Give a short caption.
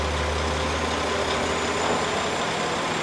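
KiHa 40 series diesel railcar pulling away from a station platform, its diesel engine giving a steady low drone.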